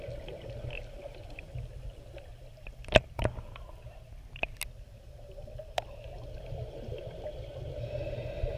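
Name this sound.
water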